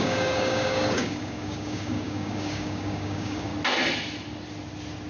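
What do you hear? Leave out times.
Two-post hydraulic car lift being readied to lower.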